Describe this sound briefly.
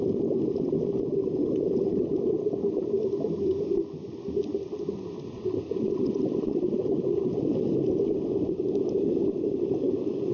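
Underwater noise picked up by a scuba diver's camera in its housing.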